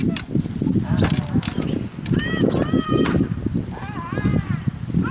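A toddler's high-pitched squeals and babbling: a few short wavering calls, one about halfway through and another near the end, over wind rumbling on the microphone.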